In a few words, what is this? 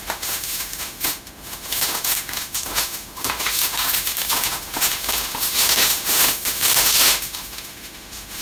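shrink wrap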